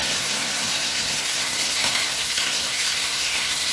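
Chicken sizzling steadily in hot oil in a metal karahi, its juices cooked dry, as ginger-garlic paste is added. A wooden spoon stirs through it, knocking against the pan a couple of times.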